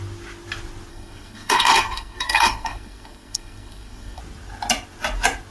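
Glass jars of milk knocking and clinking on a kitchen counter while blue plastic lids are put on them: a few sharp clicks, the loudest about one and a half seconds in, then a quick run of smaller ones near the end.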